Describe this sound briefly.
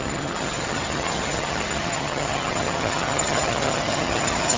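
Steady city traffic noise as a BYD battery-electric double-decker bus moves off among cars, with no engine note of its own standing out above the road noise.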